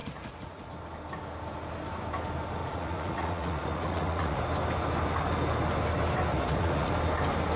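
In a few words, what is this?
stationary engine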